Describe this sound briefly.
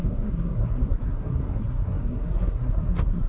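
Maruti Suzuki Swift Dzire on the move, a steady low rumble of engine and road noise with a few faint ticks.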